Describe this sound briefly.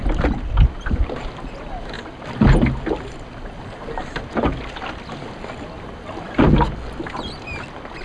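Scattered knocks and bumps of someone moving about in a small jon boat, over a low rumble that swells a few times.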